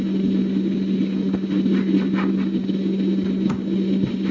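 Hot air rework station (Quick 861DW) blowing from its handpiece: a steady hum with a rush of air while it heats the laptop display's adhesive. A few faint clicks from a plastic pick working behind the screen edge.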